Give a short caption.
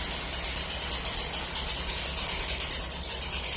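Stihl BG 65 leaf blower's two-stroke engine, freshly fitted with a new carburetor, running steadily at idle during carburetor idle-speed and low-speed mixture adjustment.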